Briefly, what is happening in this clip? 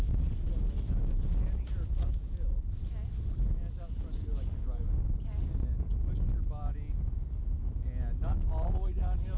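Wind buffeting the microphone.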